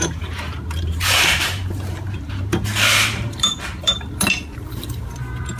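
Metal hand tools clinking and scraping against a laminating machine's metal parts during disassembly: a couple of longer rustling scrapes, then three sharp ringing clinks in quick succession about halfway through.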